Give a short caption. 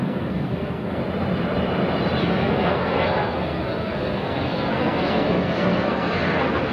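Saudia Boeing 777-300ER's twin GE90-115B turbofans running at approach power as the jet passes low on final and flares to land.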